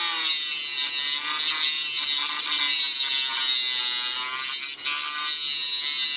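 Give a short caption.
Handheld rotary tool with a small sanding disc sanding plywood inside a fibreglass glider fuselage.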